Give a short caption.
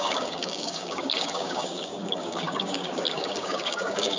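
Shallow running water trickling and babbling, with many small drip-like plops and splashes.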